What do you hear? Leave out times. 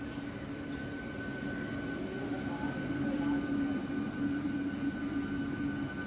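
ICF-built electric multiple-unit (MEMU) local train rolling past.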